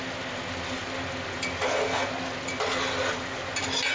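Metal spatula stirring and scraping thick tomato chutney around a metal pot, over a steady sizzle as the chutney reduces and its last water cooks off. A few louder scrapes come in the second half.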